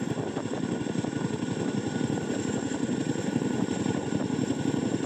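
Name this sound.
helicopter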